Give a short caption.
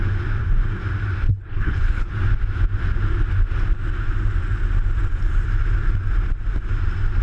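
Wind buffeting a bike-mounted action camera's microphone, mixed with the steady rumble and rattle of a mountain bike riding over a dirt trail.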